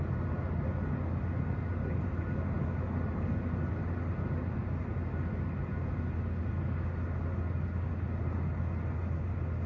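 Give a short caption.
Steady car cabin noise at freeway speed: road and tyre rumble with a constant low hum, unchanging throughout.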